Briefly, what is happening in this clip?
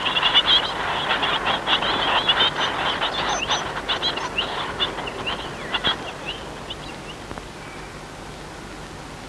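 Chickadees calling.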